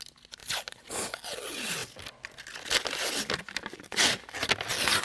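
Paper label being peeled and torn off a cardboard tube of refrigerated biscuit dough: quiet, irregular tearing and crinkling rustles with small clicks.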